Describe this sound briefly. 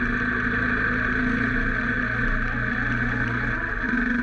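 Enduro motorcycle engine running at a steady pace on a gravel climb.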